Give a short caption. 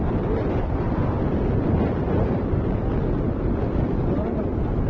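Loud, steady wind rush on the microphone of a moving Honda Bros 150 motorcycle, with its single-cylinder engine running underneath.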